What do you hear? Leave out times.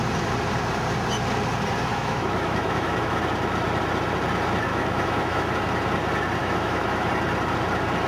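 John Deere combine harvesting soybeans: the diesel engine and threshing machinery run with a steady drone and a constant hum.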